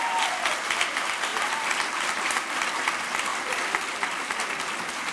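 Audience applauding: many hands clapping steadily, easing off slightly near the end.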